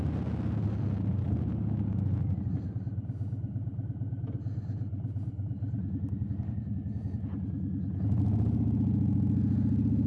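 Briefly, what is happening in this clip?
Motorcycle engine and wind noise heard from inside the rider's helmet, cruising steadily.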